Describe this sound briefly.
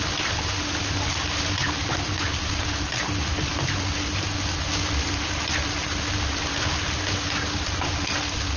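Marinated pork slices sizzling in hot oil in a wok as they are stir-fried, with a wooden spatula scraping and tapping the pan in frequent sharp clicks.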